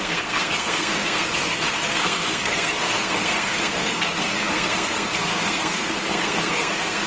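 Plastic waste crusher running steadily, its blades shredding plastic fed into the hopper: a loud, even mechanical noise.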